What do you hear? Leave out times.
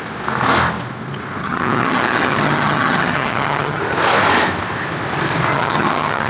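Road traffic, motor vehicles going by, the sound swelling and fading several times. Light metallic clicks come from the scooter's CVT parts being fitted by hand.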